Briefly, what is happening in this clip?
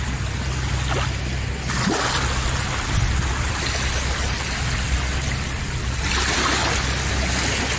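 Small waves of a calm sea lapping and washing up the shore, a soft continuous hiss swelling into louder washes a few times, with a low steady rumble underneath.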